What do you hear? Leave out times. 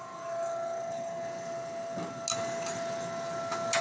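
A steady high-pitched hum, joined by sharp clicks and knocks about a dozen times at uneven intervals.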